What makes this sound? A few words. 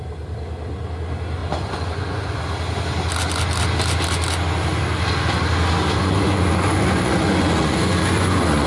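diesel train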